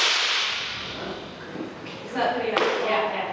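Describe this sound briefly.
A whip lashing in a room: several sharp cracks.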